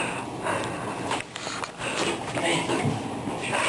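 Breathy laughter and snatches of indistinct voices, with a few short knocks.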